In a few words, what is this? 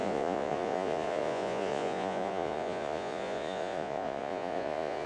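steam train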